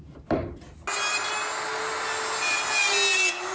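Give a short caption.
Wooden boards knocked, rubbed and clicked into place in a dovetail jig.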